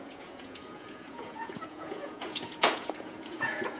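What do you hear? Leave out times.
Puppies lapping and slurping milk porridge from a shared metal feeding dish: many small wet smacks and licks.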